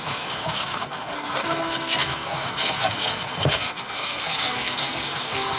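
Wet Shapton Glass whetstone being rubbed back and forth on a diamond lapping stone, a steady gritty scraping as the stone's surface is lapped flat, with one sharp knock about three and a half seconds in.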